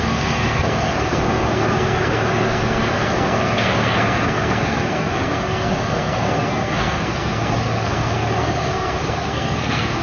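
Steady low machinery hum with a faint steady tone above it. Brief faint chirps come about 4, 7 and 10 seconds in.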